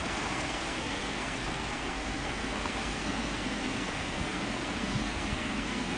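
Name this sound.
boat engine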